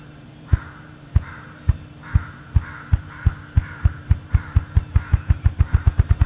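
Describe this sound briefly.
Male ruffed grouse drumming.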